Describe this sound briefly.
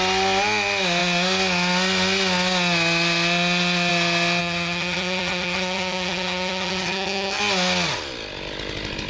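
Gas chainsaw running at full throttle through wood, its pitch dipping and recovering several times as the chain bogs under load in the cut.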